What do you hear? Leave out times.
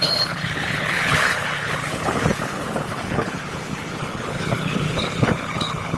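Motorcycle engine running steadily while riding along a road, with road and wind noise from the ride.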